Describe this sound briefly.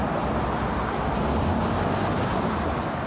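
Road traffic going by on a city street.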